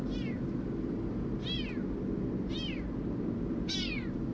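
A young kitten meowing four times, thin high calls that fall in pitch, over the steady low rumble of a moving vehicle.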